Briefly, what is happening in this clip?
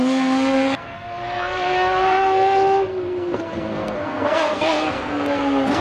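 Renault Megane Trophy's naturally aspirated Nissan VQ35 3.5-litre V6 race engine at full throttle on a hill-climb. The revs climb and drop sharply at each quick upshift, with several lifts off the throttle and downshifts for corners.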